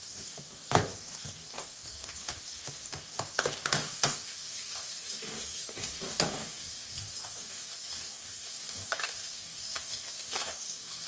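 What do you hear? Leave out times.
Steak sizzling in a hot pan with a steady frying hiss, while a cooking utensil scrapes and knocks against the pan a handful of times.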